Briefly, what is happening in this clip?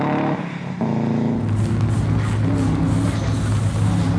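Rally cars driving hard past the spectator on a wet stage, engines revving up and dropping back through gear changes as each car accelerates out of the bends.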